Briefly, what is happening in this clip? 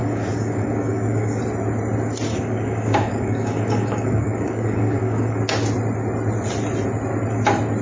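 A metal utensil clinks sharply against a frying pan and plate again and again, irregularly, as fried pastries are lifted out of hot oil. A steady hiss and hum runs underneath.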